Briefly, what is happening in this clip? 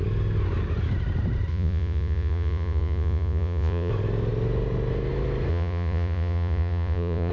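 Motorcycle being ridden on the road: a loud, steady engine drone with the pitch shifting a little as the speed changes.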